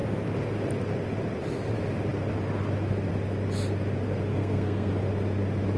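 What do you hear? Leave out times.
2019 Honda Gold Wing Tour DCT's flat-six engine cruising at a steady drone, with wind and road rush around the rider.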